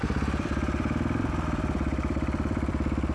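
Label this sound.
dirt bike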